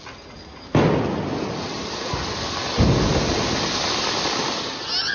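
A flower-pot (anar) fountain firecracker catches about half a second in and sprays sparks with a loud, steady hiss. It swells louder about two seconds later and dies away just before the end.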